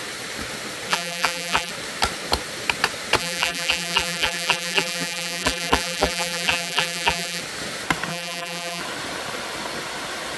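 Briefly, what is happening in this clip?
Hand tools knocking and hammering on wood: irregular sharp strikes, several with a hollow ringing note.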